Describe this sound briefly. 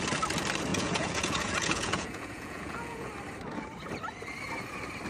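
Children's battery-powered pink Barbie ride-on Jeep driving on asphalt, its small electric motor whining steadily under the rumble of its plastic wheels; its owner fears the battery is close to dying.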